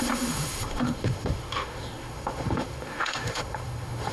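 Hands working at a hose fitting on the engine: a string of irregular light clicks and taps.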